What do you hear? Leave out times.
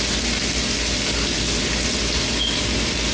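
Onion, bell pepper, squash and garlic sizzling steadily as they sauté in a pan, with a few light clicks.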